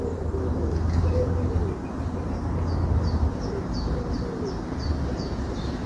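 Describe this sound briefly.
Pigeon cooing in repeated low phrases.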